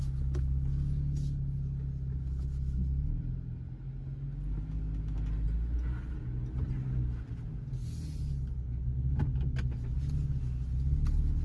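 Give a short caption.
Jeep Wrangler engine running at low, steady revs with rises and dips, with occasional sharp knocks.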